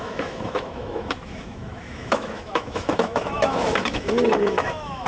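Skateboard on concrete: a run of sharp clacks and impacts, the loudest a bang about two and a half seconds in, then a dense cluster of clacks and thuds as a skater slams and the board skids away. A person's voice cries out near the end.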